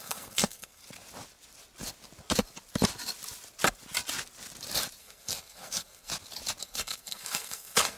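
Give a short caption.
Shovel chopping and scraping into snowy, frozen soil.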